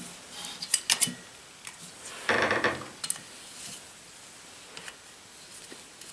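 Small steel hex key clicking and scraping against the screws of a chainsaw muffler as it is fitted and turned by hand: a few light clicks, then a short scrape about two and a half seconds in, the loudest sound, then near quiet.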